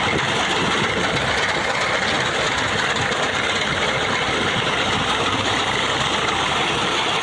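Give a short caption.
Massey Ferguson 240 tractor's three-cylinder diesel engine running steadily at a constant loud level while it powers a front-mounted wheat reaper.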